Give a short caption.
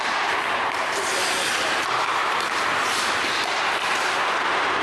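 Ice hockey practice on an indoor rink: a steady wash of skate blades on the ice and players' voices, with frequent short sharp clacks of sticks and pucks and pucks striking the boards, ringing in the large hall.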